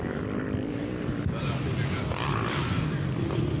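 Motocross dirt bike engines revving and changing pitch as the bikes ride the track, with one sharp thump about one and a half seconds in.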